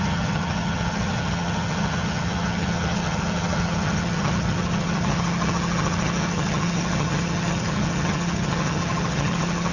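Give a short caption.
Small gasoline engine of an airless line-striping machine running steadily, loud and unchanging, while it sprays yellow traffic paint.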